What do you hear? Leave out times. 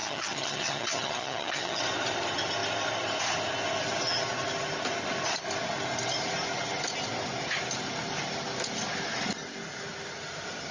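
Metal-working machinery running with a steady hum, broken by scattered sharp metallic clanks and knocks.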